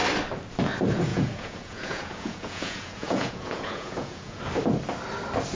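A loud scraping rustle lasting about a second, then scattered soft knocks and rustles of things being handled.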